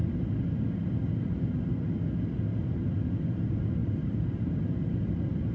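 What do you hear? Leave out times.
Airliner cabin noise in flight: the steady drone of the engines and rushing air.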